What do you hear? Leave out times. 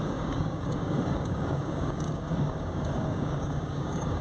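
Steady engine drone and tyre and road noise of a vehicle being driven along a paved road.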